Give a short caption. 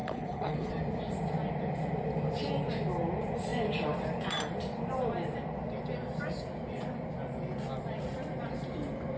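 Elizabeth line Class 345 train running through a tunnel, heard from inside the carriage: a steady rumble with a motor hum and a whine.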